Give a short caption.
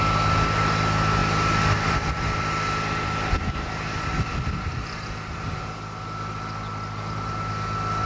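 Steady distant vehicle drone with a constant high-pitched whine through it; it eases off a little late on.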